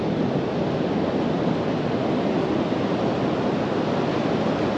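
Steady rush of ocean surf breaking on the beach, an even noise with no distinct strokes.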